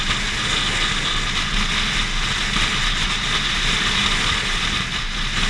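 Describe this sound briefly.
Steady wind rush and tyre and road noise from a car driving at highway speed, heard through a camera mounted on the outside of the car, with wind blowing across the microphone.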